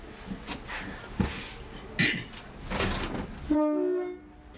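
Class 101 diesel multiple unit on the move, with clatter and knocks in the cab, then a short horn blast about three and a half seconds in, two tones sounding together.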